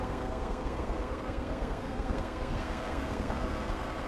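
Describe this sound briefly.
Microlight trike's engine and propeller droning steadily at cruise in flight, one constant pitch, with wind rumbling on the microphone.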